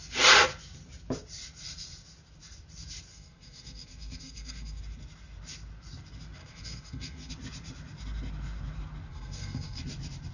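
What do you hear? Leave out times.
Graphite pencil scratching and rubbing on paper on a clipboard in short sketching strokes, faint.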